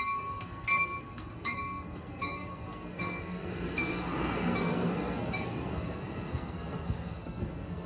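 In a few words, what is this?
passenger train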